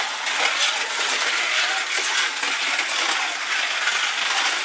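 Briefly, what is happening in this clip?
Slot cars running on a plastic slot track: a continuous clattering, whirring rattle that rises and falls in level.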